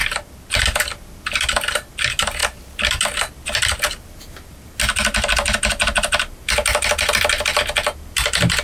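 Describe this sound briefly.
Gateron Silent Yellow silent linear keyboard switches being pressed.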